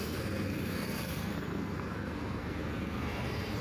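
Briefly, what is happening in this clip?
Powertrac Euro 50 tractor's diesel engine running as the tractor drives with a rotavator hitched behind.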